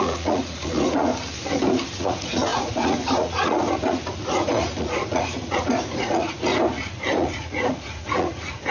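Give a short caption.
Potato sabzi frying quietly in a metal kadai, with a few spatula taps.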